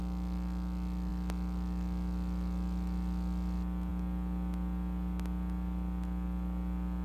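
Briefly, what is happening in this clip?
Steady electrical mains hum and buzz on an audio line carrying no programme, with a few faint ticks.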